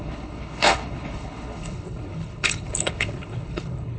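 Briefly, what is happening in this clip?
A few sharp knocks and clinks of small hard objects being handled on a desk, such as a glass mug and spoon.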